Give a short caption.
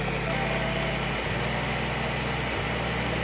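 Countertop blender motor running steadily, liquefying a red sauce in its jar.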